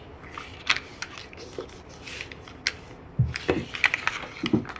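Sheet of origami paper crinkling and crackling in irregular short bursts as it is folded and creased by hand, with a couple of duller knocks about three and a half and four and a half seconds in.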